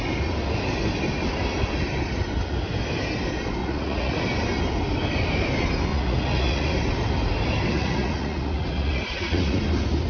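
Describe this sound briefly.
Freight locomotive air horn sounding at a level crossing: a long blast, a shorter one that bends down in pitch, and another long one as the locomotives go by, over the steady ringing of the crossing bell.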